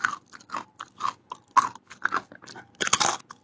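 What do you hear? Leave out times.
Close-miked crunching of thin fried vegetable crackers being bitten and chewed: a quick, irregular run of crisp crunches.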